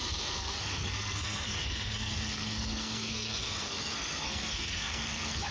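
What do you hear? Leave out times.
Water from a pistol-grip garden-hose nozzle spraying against a package unit's condenser coil.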